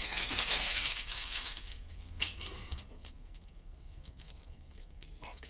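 Old, bubbled window tint film being peeled off the inside of a car's rear windscreen: a long tearing, crinkling rip for about the first two seconds, then scattered crackles as the film comes away from the glass.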